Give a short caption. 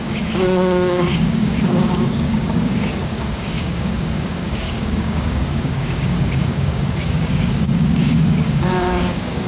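Flying insects buzzing steadily.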